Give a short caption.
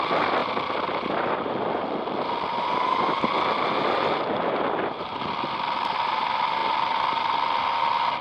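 Electric motor and gear drive of a Tamiya M-05-based radio-controlled car heard from a camera mounted on the car. The whine rises in pitch with each burst of throttle and drops away between them, over a steady hiss of the tyres on asphalt.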